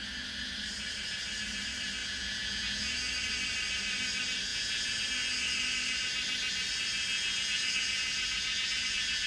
Taomi Ln., 桃米里 Puli Township - Cicadas cry
Cicadas cry, Goose calls, Traffic Sound
Zoom H2n MS+XY
Nantou County, Puli Township, 桃米巷52-12號, 16 May 2016, 16:08